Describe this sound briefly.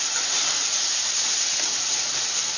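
Spice paste sizzling in hot oil in an aluminium pan while it is stirred with a spatula.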